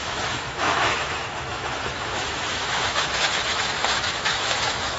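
Dry fallen leaves rustling and crackling faintly as a dog moves through them, with a louder burst of crackling about a second in.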